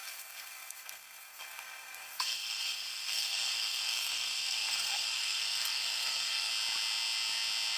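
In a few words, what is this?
buzzer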